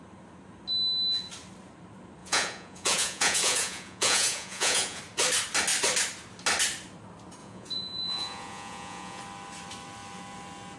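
A shot-timer beep starts the string, then about a dozen rapid shots from airsoft pistols striking the plate targets over about four seconds. A second short beep ends it, and a steady hum follows until about 10.5 seconds in.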